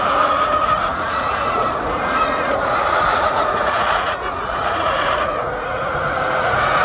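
Steady din of a large flock of chickens in a poultry shed, many birds clucking at once, with a few light clicks near the middle as eggs are set into a metal bucket of eggs.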